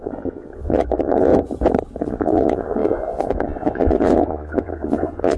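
Stream water heard from underwater by a submerged camera: a muffled, rumbling rush of flowing water that swells and dips, with scattered sharp clicks.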